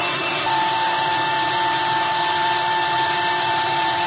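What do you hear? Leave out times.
A power tool working wood: a steady whine over a rough grinding, rubbing noise.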